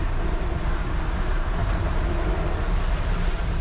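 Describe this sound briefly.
Steady engine and road noise inside the cab of a 2001 Ford F350 with a 6.8-litre V10, cruising at highway speed.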